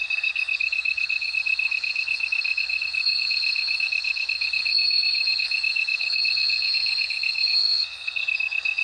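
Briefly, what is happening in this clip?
Bell crickets chirping in a chorus of crickets.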